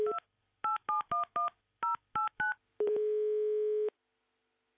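Telephone line audio: the dial tone stops, eight touch-tone (DTMF) digits are dialed in quick succession, then a single ringing tone of about a second sounds as the call goes through.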